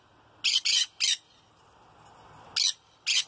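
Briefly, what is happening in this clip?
Pet conures calling.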